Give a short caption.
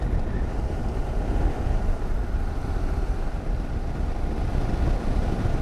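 Motorcycle riding at a steady pace on an open road: the engine's steady drone under wind rushing over the microphone.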